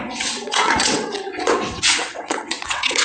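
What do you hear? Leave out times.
Two people eating panipuri: crisp fried puri shells cracking and crunching in the mouth, with wet chewing, in many sharp, irregular crunches.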